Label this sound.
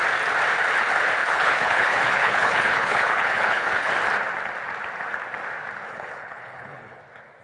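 audience applause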